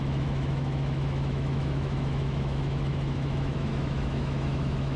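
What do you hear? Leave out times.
Helicopter in steady cruise flight, heard from inside the cabin: a constant drone of rotor and engine with a strong, unchanging low hum.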